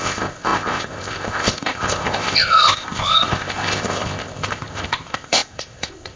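Hungry baby macaque giving two short squealing calls about two and a half seconds in, the first sliding down in pitch, the second briefly rising. Around them, light clicking and rustling of the monkey handling a plastic basket, a formula tin and a wipes packet.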